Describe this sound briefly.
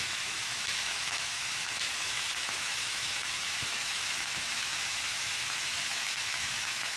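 Cubes of pork belly sizzling as they sear in a hot wok with no added oil, rendering their own fat.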